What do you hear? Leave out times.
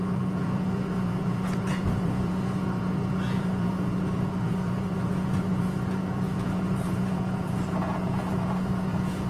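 Steady low machine hum with one constant pitch, and a few faint clicks over it.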